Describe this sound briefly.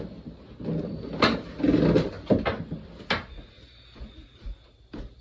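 Irregular household knocks, bumps and clicks.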